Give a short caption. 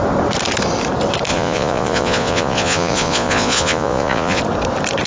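Crinkling and crackling of a drip-coffee sachet being torn open and handled by hand.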